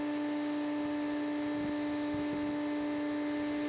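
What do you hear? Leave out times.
Vacuum cleaner motor running steadily with a steady whine, drawing air through a long extension tube held at a yellow jacket nest entrance.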